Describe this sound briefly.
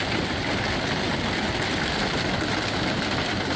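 Heavy rain falling steadily during a thunderstorm.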